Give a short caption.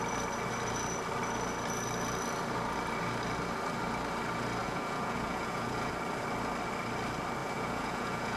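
Vertical milling machine running steadily, its single-edge fly cutter taking a facing cut across a flat brass plate.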